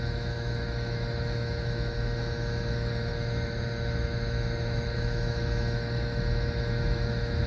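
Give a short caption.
Steady low electrical hum with a few faint higher tones, unchanging throughout.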